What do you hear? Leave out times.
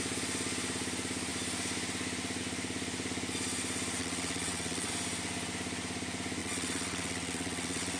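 Sawmill band saw running steadily with a constant low engine-like drone.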